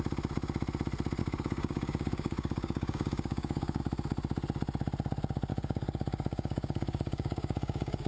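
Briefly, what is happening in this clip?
2009 Kawasaki KX450F single-cylinder four-stroke engine idling steadily through its FMF Powerbomb header and stock silencer.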